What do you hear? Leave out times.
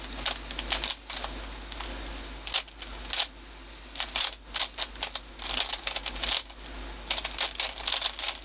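MoYu Weilong 3x3 speed cube being turned fast during a timed solve: rapid runs of plastic clicking and clacking as the layers snap round, broken by short pauses.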